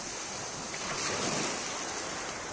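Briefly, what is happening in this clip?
Small sea waves breaking and washing up a pebbly shore: a steady rushing surf noise, with wind blowing over the microphone.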